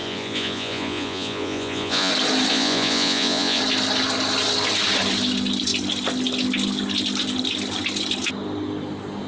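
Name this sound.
water tap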